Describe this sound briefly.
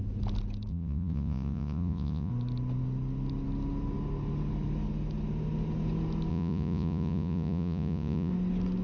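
Mitsubishi Colt CZT's turbocharged 1.5-litre four-cylinder engine heard from inside the cabin under way.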